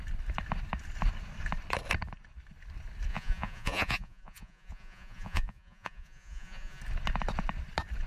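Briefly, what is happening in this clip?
Mountain bike riding over a rocky dirt singletrack: tyres rolling over dirt and rock under a steady low rumble, with the bike rattling and giving many sharp clicks and knocks over the bumps.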